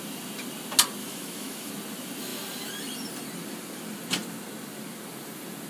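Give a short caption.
Steady hum of IMAX 70mm projector booth equipment and ventilation.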